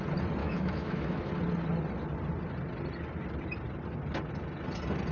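Engine and road noise inside a moving vehicle's cabin, a steady low drone, with one brief click a little over four seconds in.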